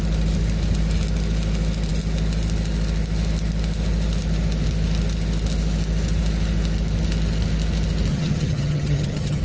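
Stick-welding arc crackling as a 3/32 8018 low-hydrogen rod is run uphill on a pipe-to-flange joint, over the steady drone of a Lincoln Pipeliner 200D diesel engine-driven welder running under load.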